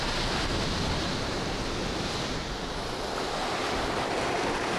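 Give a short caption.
Sea surf breaking and washing over shoreline rocks, a steady rushing wash that swells and eases, with wind rumbling on the microphone.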